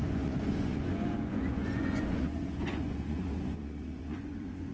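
Komatsu PC130F-7 hydraulic excavator's diesel engine running steadily as the machine travels on its steel tracks, with a sharp knock about three seconds in.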